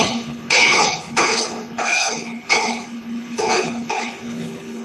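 Dishes and cutlery clattering as they are handled and set down on a counter, a sharp clink about every half second to second, each with a short ring.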